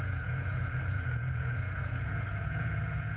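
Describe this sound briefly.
Yamaha YXZ1000R side-by-side's three-cylinder engine running steadily without big revs, heard from inside the open cab.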